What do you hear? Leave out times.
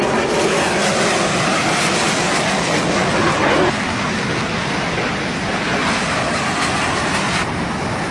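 Jet fighter flying past, its engines a loud, steady rushing noise.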